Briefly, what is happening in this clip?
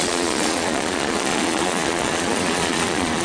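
Freight train of covered hoppers and boxcars rolling past close by, a steady noise of steel wheels clattering over the rails.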